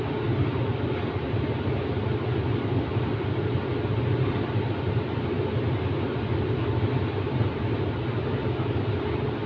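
Steady running noise of machinery: a constant low hum and rumble with a hiss above it.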